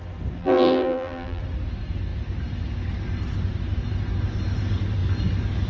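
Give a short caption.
Diesel freight locomotive's air horn sounding a chord.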